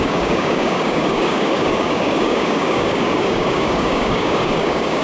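River water rushing over a shallow riffle: a steady, even noise.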